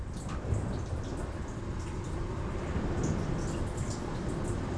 Stalos, Crete, in a concrete tube
some tube coming to the beach...you can hear the main street of the town through it
Stalos, Greece